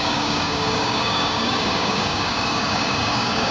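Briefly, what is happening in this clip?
Electric heat gun running steadily, its fan blowing a constant rush of hot air onto a headlight housing to soften the sealer.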